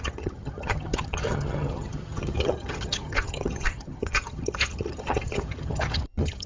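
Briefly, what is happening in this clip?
Close-miked eating of saucy stir-fried spicy instant noodles: wet chewing, lip smacks and slurps in a steady stream of short, moist mouth sounds.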